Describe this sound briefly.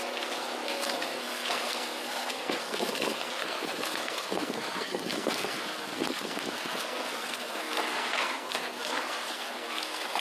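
Water rushing and splashing along the hull of an outrigger sailboat under way.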